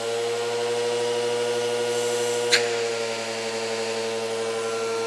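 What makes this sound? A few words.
vacuum cleaner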